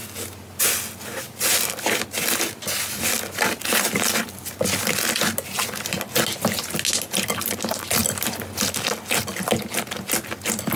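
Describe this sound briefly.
Hands crushing and squeezing slime: the thin dried crust of an iceberg slime cracking in rapid crisp crackles, and the slime clicking and popping between the fingers.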